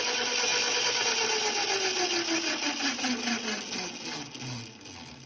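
Razor quad's upgraded 36 V 500 W electric motor spinning the raised rear axle through an 8 mm chain and sprockets. Its whine climbs quickly at the start, then slides steadily down in pitch over about four seconds and fades near the end. It is a stand test of the new 10-tooth/54-tooth gearing, and it runs out pretty good.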